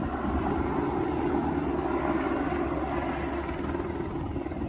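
Steady drone of a firefighting helicopter's engine and rotor.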